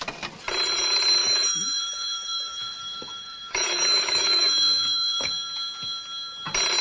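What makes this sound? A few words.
telephone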